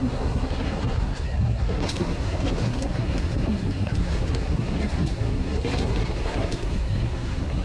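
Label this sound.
mountain bike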